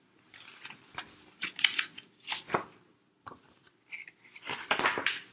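Paperback picture book's pages rustling and crackling as they are turned by hand: a string of soft, quick paper sounds.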